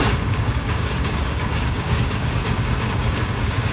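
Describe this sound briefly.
Steel wheels of a pedal-powered rail bike rolling along the track in a steady low rumble.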